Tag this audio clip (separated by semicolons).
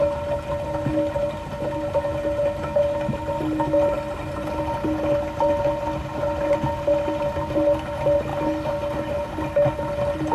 soundscape; water; ambiance; ambient; ambience; field-recording; tone; atmosphere; pipe; chill